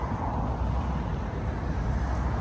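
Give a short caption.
A motor vehicle passing close by on the street.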